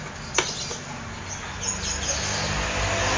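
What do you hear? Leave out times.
Backlight lamp connectors being pulled from an LCD TV's inverter board: a few sharp clicks.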